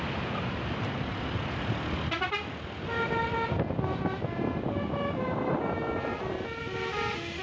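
Bus 'telolet basuri' multi-tone air horn playing a tune of short stepped notes from about three seconds in, over steady traffic and engine noise.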